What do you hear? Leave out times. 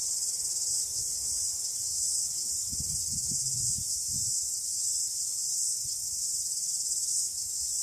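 A steady, high-pitched chorus of crickets, many insects overlapping into one continuous shrill hiss. Under it, wind rumbles on the microphone in irregular gusts.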